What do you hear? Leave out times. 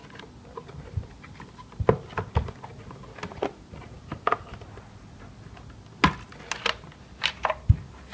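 Scattered light clicks and knocks of an electric motor and its plastic housing being handled and fitted together.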